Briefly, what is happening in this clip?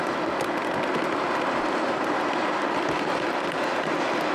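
Boeing 777 jet engine noise.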